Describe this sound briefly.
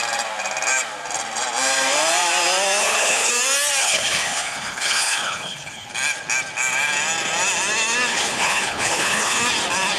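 Two-stroke petrol engine of a 1:5-scale FG radio-controlled monster truck revving up and down as it drives.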